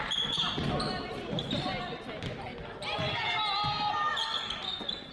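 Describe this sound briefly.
Basketball game sounds in a gymnasium: a ball bouncing repeatedly on the wooden court, with voices calling out through most of it, echoing in the large hall.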